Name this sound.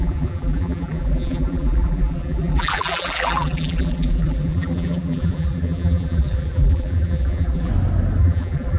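fish splashing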